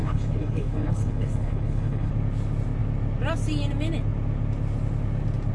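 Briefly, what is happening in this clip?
Steady low drone of a Peterbilt 579's diesel engine heard inside the cab.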